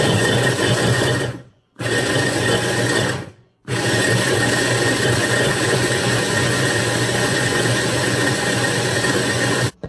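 Hand blender motor running on its chopper attachment, grinding bread into crumbs. It goes in two short runs of about two seconds each, then one long run of about six seconds that cuts off near the end.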